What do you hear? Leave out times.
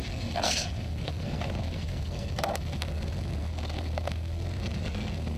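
Off-road vehicle engine running steadily at idle close by, with a few brief knocks.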